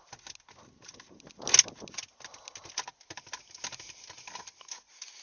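Plastic centre-console trim panel of a first-generation Nissan Leaf being pulled out of the dash by hand: a string of clicks and rattles as its latches pop free, with one loud snap about one and a half seconds in.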